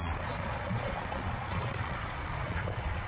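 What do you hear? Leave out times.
Liquid poured from plastic bottles into a large glass jar.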